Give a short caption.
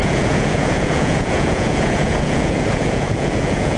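Suzuki GSX1400 inline-four motorcycle cruising at a steady speed, its engine hum mixed with wind rushing over the microphone and tyres on a wet road. The sound is loud and steady, with no change in engine speed.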